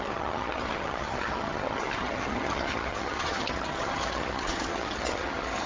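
Open-air ambience of faint, indistinct voices of people nearby, with a low steady rumble and a few sharp clicks and steps on stone paving scattered through it.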